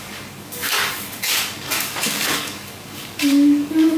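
Soft rustles and handling noises of yeast dough being pressed into a plait on a baking-paper-lined tray, coming as short scrapes about once a second. Near the end there is a brief hummed voice in two short notes.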